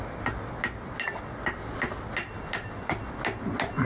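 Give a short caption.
Small carving axe chopping a cherry plum spoon blank held on a chopping block.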